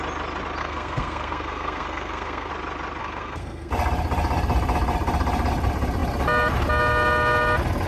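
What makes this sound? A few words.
tractor engine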